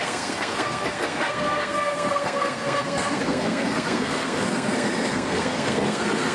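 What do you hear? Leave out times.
Freight train of covered hopper cars rolling past close by, with the steady noise of steel wheels on the rails and a few brief squealing tones from the wheels.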